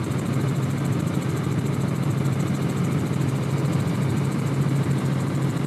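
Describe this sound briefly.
An engine running steadily at one speed, a constant drone with a strong low hum.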